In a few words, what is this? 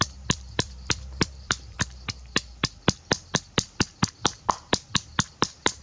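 mortar and pestle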